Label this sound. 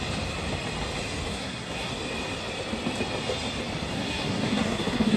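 freight train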